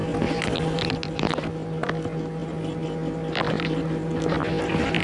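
Covered pot of water coming to the boil under a glass lid: scattered small pops and clicks over a steady faint hum.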